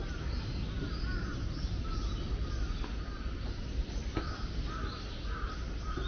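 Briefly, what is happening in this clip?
Birds calling over and over, short calls overlapping one another, over a faint low outdoor rumble.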